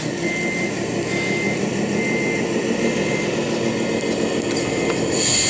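Sound module of a scale RC MAN truck playing a steady diesel engine drone with a reversing beeper sounding about once a second. A short hiss comes near the end.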